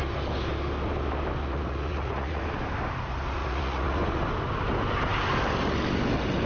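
Steady wind rush over the microphone together with the running engine and road noise of a gas-powered automatic scooter being ridden along a street.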